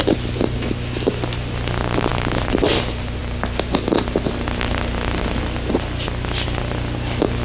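Scattered light knocks and rustles of children shifting on their chairs, over a steady low hum.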